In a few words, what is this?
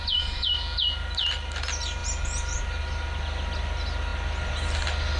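diesel locomotive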